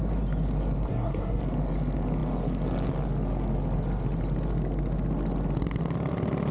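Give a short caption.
Minibike engine running steadily at cruising speed, with wind rushing past.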